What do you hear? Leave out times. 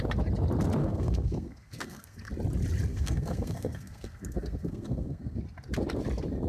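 Wind buffeting the microphone on an open fishing boat at sea, a loud, steady rumble mixed with the wash of water along the hull.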